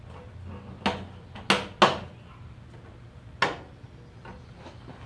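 Plastic drive-bay covers snapping into the front bezel of a PC tower case: four sharp plastic clicks, the loudest pair close together about one and a half seconds in and another about three and a half seconds in, with a few faint ticks after.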